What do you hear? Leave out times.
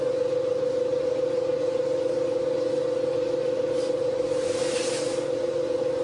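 Victron MultiPlus-II 5 kVA inverters running under a heavy load of about 8.6 kW, their cooling fans running full bore over a steady electrical hum with a prominent mid-pitched tone.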